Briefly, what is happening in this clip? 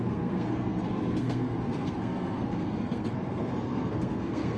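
Miniature ride-on train rolling along its track, heard from inside the caboose: a steady rumble of the wheels on the rails with scattered light clicks.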